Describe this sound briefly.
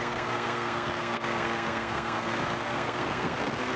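Powered parachute's engine and propeller running steadily in flight, heard from the cart.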